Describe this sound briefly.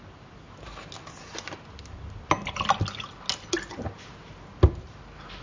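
Water poured from a plastic bottle into a glass of ice cubes, with splashing and sharp clicks of ice against the glass.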